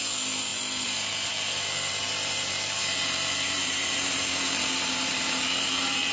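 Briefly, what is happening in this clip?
Ryobi cordless angle grinder spinning up and grinding off welds on steel tubing, the disc cutting into the steel.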